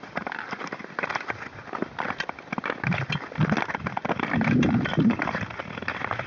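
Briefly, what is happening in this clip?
Skate blades scraping and gliding over thin, clear natural ice, with a dense run of sharp clicks and crackles.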